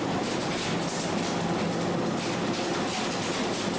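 Fishing trawler's machinery running: a steady, loud mechanical noise with a faint regular beat.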